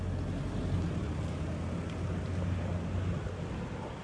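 Steady road traffic noise, a low even rumble with a light hiss.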